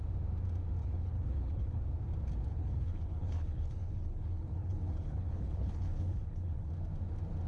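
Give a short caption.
Motorhome driving at a steady speed, heard from inside the cab: a constant low drone of engine and tyres on the road.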